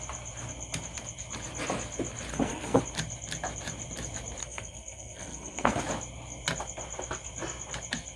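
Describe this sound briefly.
Light clicks and taps of wires and a plastic switch-and-outlet module being handled as jumper wires are fitted to its terminals.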